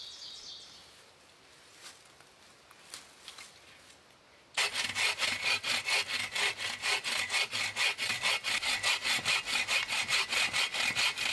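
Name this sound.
bow saw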